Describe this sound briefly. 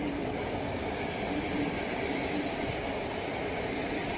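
Passenger coaches of a PKP Intercity train hauled by an EP07 electric locomotive rolling past.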